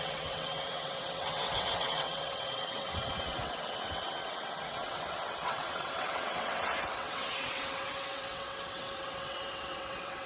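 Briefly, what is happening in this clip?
Angle grinder running steadily with a whining note, its disc grinding out the mortar joints of a brick chimney to test how hard the mortar is. The mortar cuts out easily: a nice easy grind.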